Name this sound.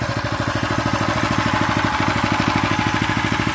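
tractor engine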